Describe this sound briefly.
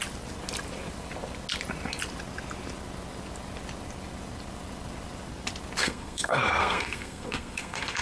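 A plastic Coca-Cola bottle is twisted open.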